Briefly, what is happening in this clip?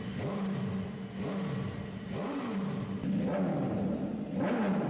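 BMW S1000RR inline-four sportbike engine, stationary, blipped repeatedly by hand.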